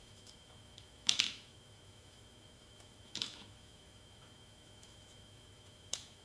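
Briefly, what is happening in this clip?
Small scissors snipping through cardstock.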